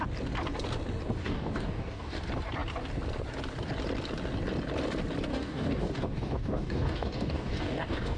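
Wind rushing over the camera microphone as a mountain bike descends a dirt trail. The chain and frame rattle and clatter over bumps in many quick knocks.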